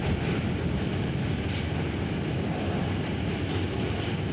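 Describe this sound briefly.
R46 New York City subway car running at speed, heard from inside the car: a steady, unbroken noise of wheels on the rails.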